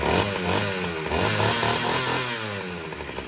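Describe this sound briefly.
Two-stroke chainsaw engine, a bare powerhead without bar or chain, running fast and revved up and down repeatedly.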